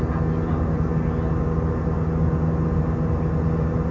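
Steady drone of an Airbus A319's IAE V2500 turbofan engines heard inside the cabin at climb power, a constant low hum with several steady tones over the rush of air.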